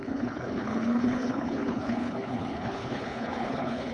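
Model train locomotive (a Baltimore and Ohio diesel model) running along the layout under power: a steady electric-motor whir with wheels rolling on the rails, its hum rising slightly about a second in as it picks up speed.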